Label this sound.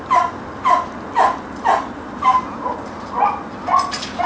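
dog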